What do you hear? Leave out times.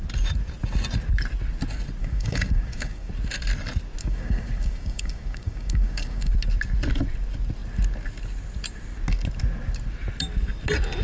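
Underwater sound inside a shipwreck during a scuba dive: irregular sharp clicks and knocks over a steady low rumble.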